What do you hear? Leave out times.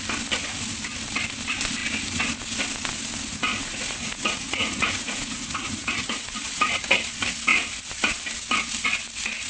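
Chopped garlic, onion and leek stalks sizzling in a wok, while a metal spatula scrapes and clicks against the wok as they are stir-fried. The sizzle is a steady hiss, and the spatula strokes come as frequent sharp clicks.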